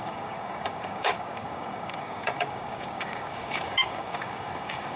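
A few short, sharp clicks over steady outdoor background noise: a loud one about a second in, a quick pair midway, and a brighter click with a brief ring near the end.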